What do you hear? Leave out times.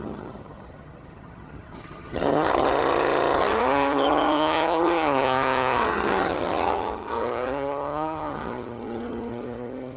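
Modified BMW M3 F80's twin-turbo straight-six through a Milltek exhaust, revving and accelerating hard, its pitch climbing and dropping several times as it is revved and shifted.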